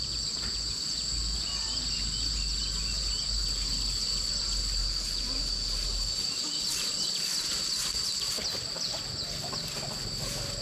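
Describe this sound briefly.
Steady high-pitched insect drone of rural fields.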